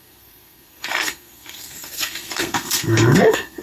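Freezer paper crinkling and rustling as it is lifted off wet acrylic paint after a swipe, starting about a second in with a run of small crackles and clicks.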